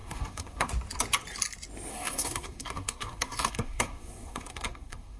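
Irregular small clicks and rattles of pliers and a copper ground wire being worked onto a three-way wall switch.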